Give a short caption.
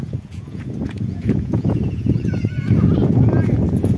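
Wind buffeting the phone's microphone in uneven gusts, with people's voices underneath.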